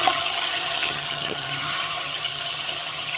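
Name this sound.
frying onions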